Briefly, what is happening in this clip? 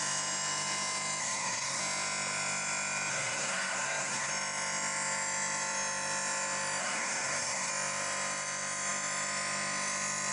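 Electric grinding wheel of a cylinder mower grinder running, its motor humming.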